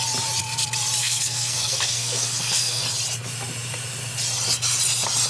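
Car wash vacuum hose running: a steady rushing hiss of suction over a low motor hum. The hiss drops away for about a second midway, then returns.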